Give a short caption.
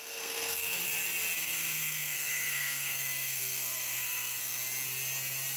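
Angle grinder with a thin disc scoring 16 gauge mild steel sheet along scribed bend lines, thinning the metal so it will fold on the brake.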